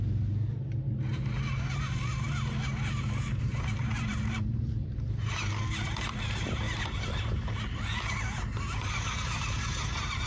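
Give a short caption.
Scale RC pickup truck driving over dirt, with a steady low hum from its drivetrain.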